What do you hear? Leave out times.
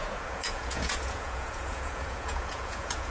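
Metal cutlery clinking against a metal serving platter and ceramic bowls while meat is cut and eaten.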